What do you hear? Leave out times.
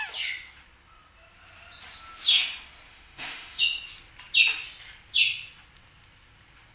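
A baby macaque making high squeaks and chirps while it feeds from a milk bottle.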